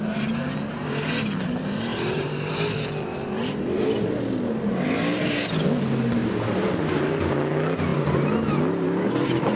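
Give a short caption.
Two drift cars sliding in tandem, one of them a Nissan S13 with a turbocharged LS V8, their engine notes constantly rising and falling as the throttle is worked, over a hiss of tyre spray.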